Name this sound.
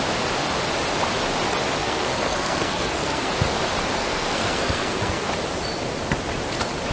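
ambient noise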